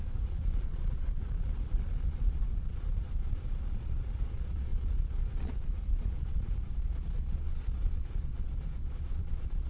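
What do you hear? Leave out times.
Steady low rumble of a car's engine and tyres, heard from inside the cabin while driving on a snow-covered road.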